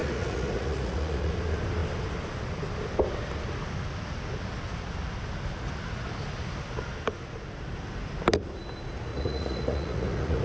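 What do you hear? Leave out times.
Steady low rumble of riding a bicycle through city traffic, road and wind noise on a handlebar-mounted camera with cars and scooters passing.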